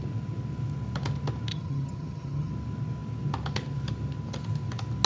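Computer keyboard being typed on: a few scattered keystrokes in small groups, one louder near the end, over a faint low hum.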